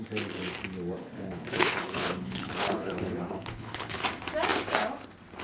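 Gift wrapping paper being torn and crinkled by hand as a present is unwrapped, in several short rustles.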